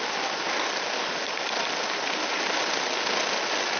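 Steady outdoor background hiss with a few faint clicks about one and a half seconds in.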